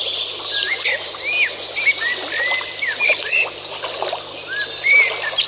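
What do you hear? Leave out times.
Many small songbirds chirping and trilling over one another, short quick phrases all through, over a steady hiss in the background.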